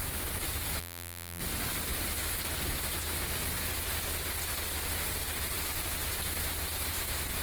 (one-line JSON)
{"title": "Zhongzheng District, Taipei - Thunderstorm", "date": "2013-07-06 15:23:00", "description": "Traffic Noise, Thunderstorm, Sony PCM D50, Binaural recordings", "latitude": "25.05", "longitude": "121.53", "altitude": "24", "timezone": "Asia/Taipei"}